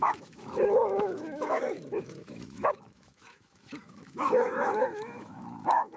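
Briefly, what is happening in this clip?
Dogs barking in a frenzy at approaching coyotes.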